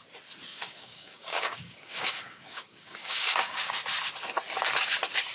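Sheets of paper and cardstock rustling, scraping and flapping as they are lifted and shuffled by hand. The handling is busiest in the second half.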